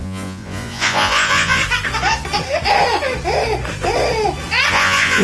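A baby laughing at a cat: a string of short, high-pitched giggles and belly laughs, starting about a second in.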